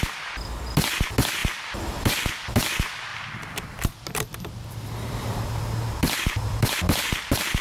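A string of shots from a Tikka T1X bolt-action .22 LR rifle firing CCI Mini Mag high-velocity hollow points, sharp cracks spaced about a second or more apart in two clusters, with shorter clicks in between from the bolt being cycled.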